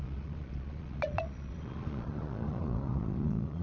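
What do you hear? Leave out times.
City road traffic.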